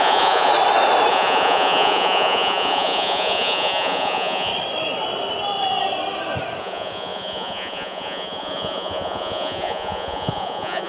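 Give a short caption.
Football players' shouts and calls on the pitch, ringing around a largely empty stadium.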